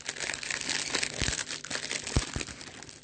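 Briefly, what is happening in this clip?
Small plastic zip-lock bags of diamond-painting drills crinkling as they are handled and pulled out, with a few sharper knocks among the rustling.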